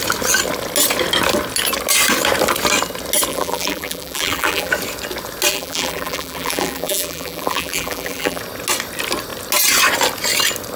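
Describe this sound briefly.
A steel spoon stirring pieces of mutton in a cooking pot.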